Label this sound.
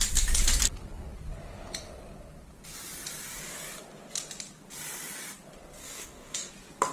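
spray can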